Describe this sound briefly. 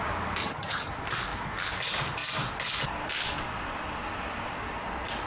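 Small ratchet wrench clicking in short runs as bicycle pedal and saddle clamp bolts are tightened, with knocks from handling the parts.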